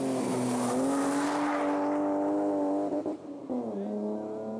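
BMW E30 325i rally car's straight-six engine passing at full throttle, its note rising as it accelerates. It drops at an upshift about three seconds in, then climbs again.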